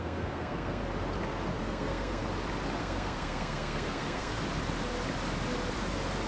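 A rocky creek running over boulders and small cascades: a steady, even rush of water.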